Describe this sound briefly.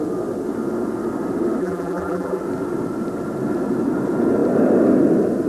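Jet engines of a Tupolev Tu-144 supersonic airliner at takeoff power.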